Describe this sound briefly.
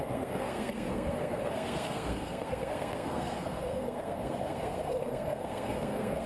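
Steady rolling rumble and rattle picked up by a bicycle handlebar-mounted camera riding over a concrete sidewalk, with road traffic alongside.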